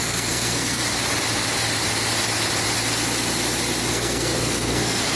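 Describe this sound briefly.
Plastic recycling dryer and its belt-driven electric motor running steadily: a loud, constant low hum under a rushing noise. The sound shifts in balance a few times.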